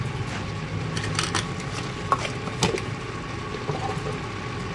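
A few light clicks and taps of kitchenware as MSG seasoning is added from a small plastic tub to a steel pot of cabbage, between about one and a half and three seconds in, over a steady low hum.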